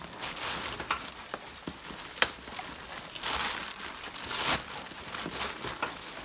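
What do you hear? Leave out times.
Plastic bags rustling and crinkling as gloved hands rummage through them, irregular, with a few sharp clicks.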